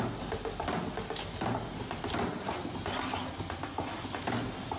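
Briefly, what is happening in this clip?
Automatic 18650 battery-cell spot welding machine cycling in no-load run mode.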